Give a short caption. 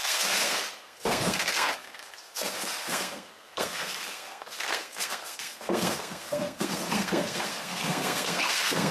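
A bench being moved across a hardwood floor.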